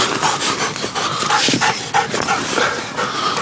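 Border terrier panting close up, with a few short knocks.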